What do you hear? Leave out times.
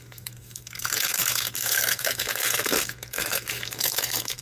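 Clear plastic packaging sleeve being picked at and peeled off a paper planner insert. A few faint crackles come first.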